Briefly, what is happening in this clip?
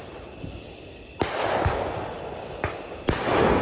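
Aerial fireworks bursting at a distance: a string of sharp, irregularly spaced bangs, about eight.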